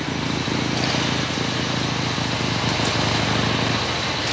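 Motorcycle with a sidecar, its engine running steadily as it rides across the lot; the low engine note eases off a little near the end.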